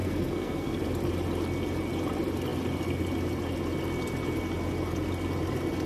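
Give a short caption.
Water running steadily into a fish holding tank, with a constant low hum beneath it.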